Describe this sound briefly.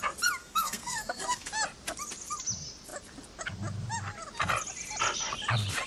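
Wolf pups whimpering and squeaking from inside the den.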